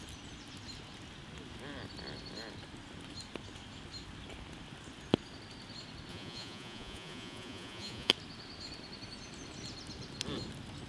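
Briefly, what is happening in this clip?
Charcoal embers under a spit-roasting whole pig, a low steady crackle broken by a few sharp pops.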